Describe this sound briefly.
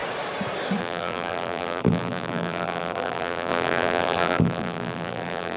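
Two darts striking a bristle dartboard, each a short sharp thud.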